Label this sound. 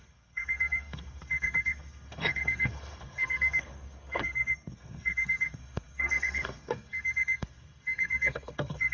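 car chime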